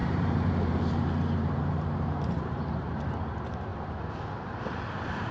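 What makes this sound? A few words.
vehicle engine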